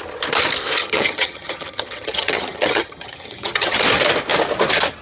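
Hard plastic toys clattering and knocking against a metal wire store shelf as they are shoved aside and rummaged through. The knocks come in an irregular string, with the loudest cluster about four seconds in.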